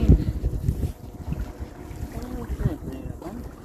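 Wind buffeting the phone's microphone, loud for about the first second and then dropping to a lower rumble, with faint voices in the background.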